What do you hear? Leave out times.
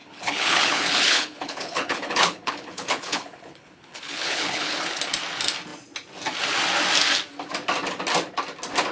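Passap E6000 knitting machine knitting: the lock is pushed by hand back and forth across the front and rear needle beds.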